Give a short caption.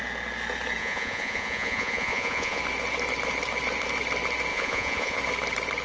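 KitchenAid stand mixer running, beating cream cheese batter in a steel bowl.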